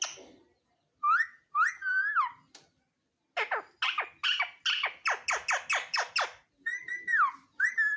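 Indian ringneck parakeet calling: a few clicks at the start, two short whistles, then a quick run of sharp calls at about four a second, and two longer level whistles near the end.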